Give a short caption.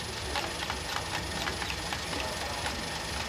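Gravel clattering in many quick, irregular clicks over a steady background hiss and hum.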